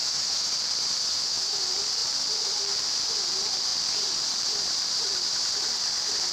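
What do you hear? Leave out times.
Steady, high-pitched hiss of outdoor ambience with no breaks.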